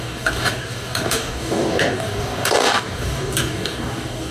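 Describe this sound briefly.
Metal fork and spoon clicking and scraping against a bowl while stirring a wet grated-squash and egg batter. Scattered light clicks.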